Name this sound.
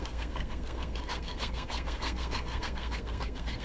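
stirring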